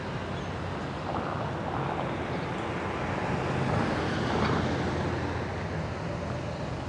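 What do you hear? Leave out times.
Ram 1500 pickup truck driving past close by.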